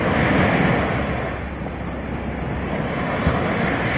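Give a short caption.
Small sea waves breaking and washing up onto a sandy beach.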